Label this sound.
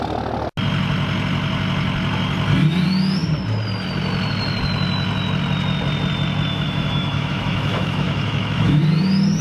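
diesel truck engine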